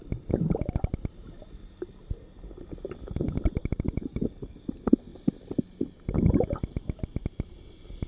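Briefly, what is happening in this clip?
Muffled underwater sound picked up by a submerged camera: dense rapid crackling and clicking with gurgles of moving water and bubbles.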